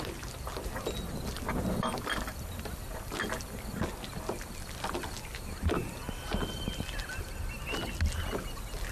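Water sloshing and splashing around a person wading waist-deep while handling wooden ramp boards, with scattered sharp knocks.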